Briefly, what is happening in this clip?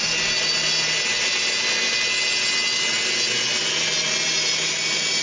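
Band saw running and cutting lengthwise through a wooden hammer handle fed on a miter-gauge sled. A steady whine.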